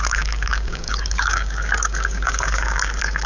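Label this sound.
pouring water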